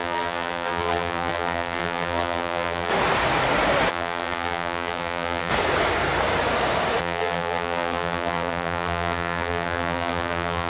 budapest, Ferenciek tere 10-11, shopping arcade
inside of one of the budapest shopping arcades, steps and a child
international city scapes and social ambiences
Közép-Magyarország, Magyarország, European Union